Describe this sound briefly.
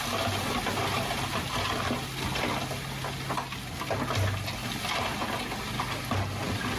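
Rock and dirt sliding out of a tipped dump truck bed: a continuous rushing hiss broken by many sharp clattering knocks of stones.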